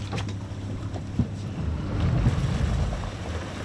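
Suzuki outboard motor running steadily, swelling louder for about a second and a half past the middle as it churns prop wash at the stern, with wind and water noise over it. A single sharp knock comes about one and a half seconds in.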